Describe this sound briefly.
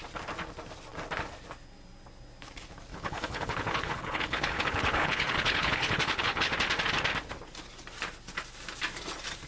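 A battery scraped and pressed over crushed match-head powder on a sheet of paper, with scattered taps and paper rustling.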